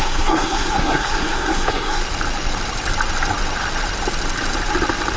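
Underwater river ambience picked up by a submerged camera: a steady, muffled low noise of moving water with many small scattered clicks and pops.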